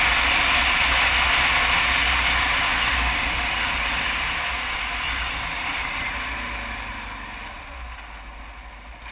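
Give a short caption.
Kawasaki KLR 650's single-cylinder engine running under way, heard from the bike.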